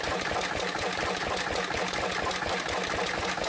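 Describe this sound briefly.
Restored wooden winnowing machine running.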